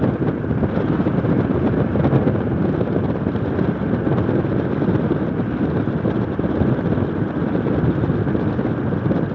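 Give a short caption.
Steady wind rushing over the microphone of a moving vehicle, with road and engine noise underneath.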